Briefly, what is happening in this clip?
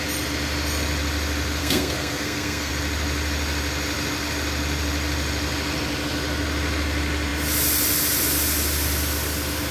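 Diesel engine of a stationary passenger train idling.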